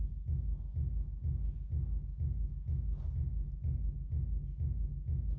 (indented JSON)
{
  "title": "bonn, frongasse, theaterimballsaal, bühnenmusik killer loop - bonn, frongasse, theaterimballsaal, puls und lachen",
  "description": "soundmap nrw - social ambiences - sound in public spaces - in & outdoor nearfield recordings",
  "latitude": "50.73",
  "longitude": "7.07",
  "altitude": "68",
  "timezone": "GMT+1"
}